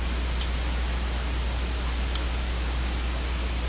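Two faint computer mouse clicks, about half a second in and again past two seconds, over a low steady hum.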